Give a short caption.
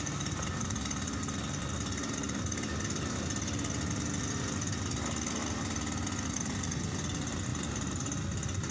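Small 52 cc two-stroke brush-cutter engine driving a motorized bicycle, running steadily under way.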